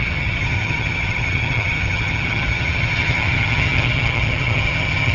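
Motorcycle engine idling at a standstill, with a steady wind rumble on the microphone.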